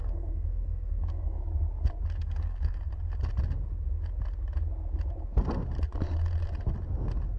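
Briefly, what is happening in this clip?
Jet ski running over open water.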